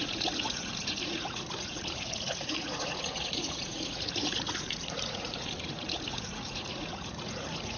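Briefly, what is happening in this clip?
Water running from a washbasin tap into the sink as a man splashes it onto his face.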